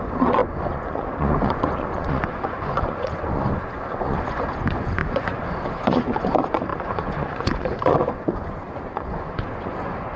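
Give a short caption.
Sea water sloshing and splashing around a kayak's hull: an uneven rushing noise broken by irregular slaps of water.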